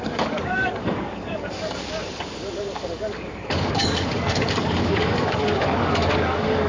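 Unclear background voices of a work crew and a few sharp knocks as they work at the wheels of a derailed railway car; about three seconds in, a louder steady low rumble comes in.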